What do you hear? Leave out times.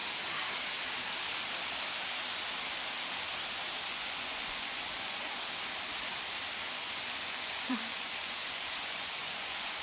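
Steady hiss of heavy rain mixed with hail falling on paving stones and grass.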